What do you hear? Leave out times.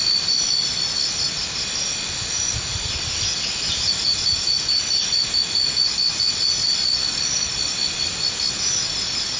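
Insects calling.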